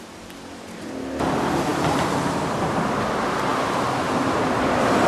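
Old motorcycle engine driving a homemade rail cart. It runs faintly at first, then about a second and a half in a loud rushing noise comes up and keeps swelling.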